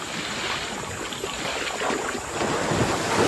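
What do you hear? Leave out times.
Elephants wading through a river.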